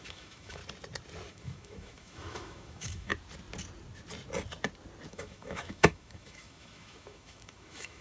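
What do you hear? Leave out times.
Scissors cutting fabric: irregular short snips with pauses between them.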